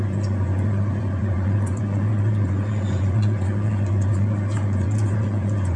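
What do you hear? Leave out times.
A steady low hum at an even level, with faint, scattered small ticks and rustles of hands handling leaves and food.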